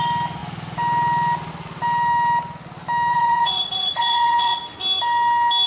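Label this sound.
level crossing alarm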